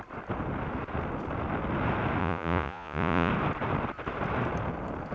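Wind buffeting the microphone of a camera on a mountain bike riding fast down a rough dirt trail, with the tyres and bike rattling and jolting over stones.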